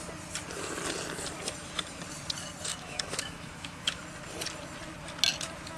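People eating noodles with chopsticks from ceramic bowls: light, scattered clicks and taps of chopsticks against the bowls, with a sharper cluster of clicks about five seconds in.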